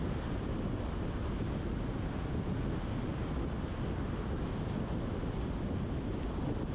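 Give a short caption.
Steady road noise of a car driving at speed: a low tyre rumble with wind on the microphone.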